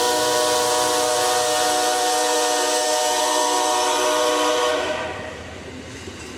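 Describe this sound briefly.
Amtrak P42DC diesel locomotive's multi-chime air horn sounding a short blast.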